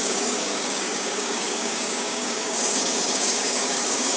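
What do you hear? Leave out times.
Steady hiss of air from industrial machinery.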